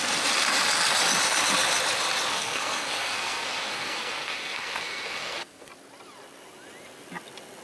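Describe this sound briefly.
OO scale model trains running on the track: a steady whirr and rattle of wheels and motor with a few sharp clicks.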